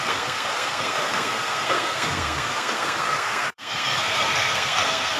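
Steady hiss of pressurised gas rushing through a chest freezer's refrigerant lines during a leak test of the repaired piping, broken by a brief dropout about three and a half seconds in.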